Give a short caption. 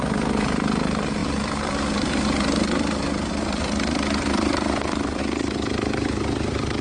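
Air ambulance helicopter flying low overhead, its rotor beat and engine running steadily.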